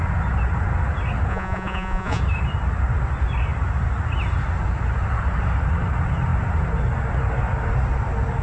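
Steady outdoor rumble, heavy in the low end like wind or distant traffic, with a few faint bird chirps in the first half and a single sharp click about two seconds in.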